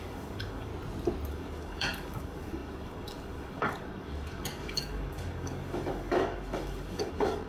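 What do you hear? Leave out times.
Eating utensils clinking against plates and dishes during a meal: about six separate sharp clicks, scattered and uneven.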